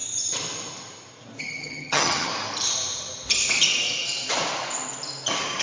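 Badminton rackets striking a shuttlecock back and forth in a fast doubles rally, with about eight sharp smacks roughly a second apart that echo in a large hall, and short high squeaks of shoes on the court between hits.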